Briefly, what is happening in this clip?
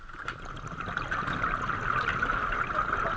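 Scuba diver breathing through a regulator underwater: a short hiss on each inhale, about five breaths in all, with the bubbling rumble of exhaled air between them, over a steady high-pitched hum.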